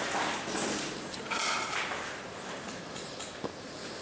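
Three scuffing footsteps on the concrete floor of a bunker, a little under a second apart, followed by a few faint small clicks.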